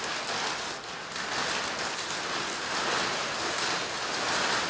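Large metallized foil wrapping bag crinkling and rustling continuously as it is pulled and bunched off a milling machine, dipping briefly about a second in, then swelling again.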